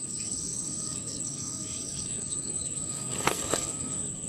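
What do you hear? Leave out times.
Steady, unbroken high-pitched trill of insects, like crickets.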